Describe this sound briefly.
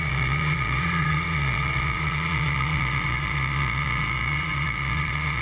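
Microlight trike's engine and pusher propeller running at a steady drone in flight.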